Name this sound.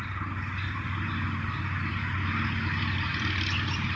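vehicle engine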